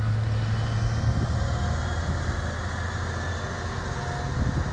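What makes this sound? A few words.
snowblower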